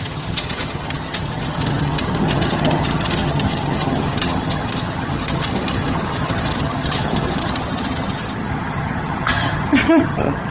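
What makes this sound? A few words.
firework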